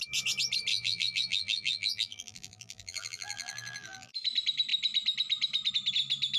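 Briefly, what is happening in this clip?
Blue cobalt lovebird chattering in a long, fast, unbroken run of shrill chirps.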